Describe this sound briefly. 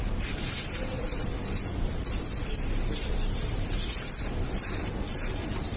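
Hands rubbing spice seasoning into a raw bone-in joint of meat: irregular soft, wet rubbing and squishing.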